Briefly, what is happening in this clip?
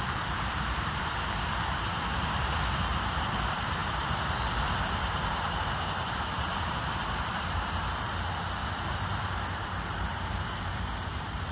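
Steady outdoor insect chorus: a continuous high-pitched drone with no breaks, over a low background rumble.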